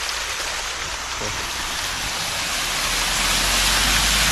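Water rushing across a flooded road crossing, and a pickup truck driving through it, its tyres splashing and its engine rumbling. The rumble and splash grow louder over the last couple of seconds as the truck comes close.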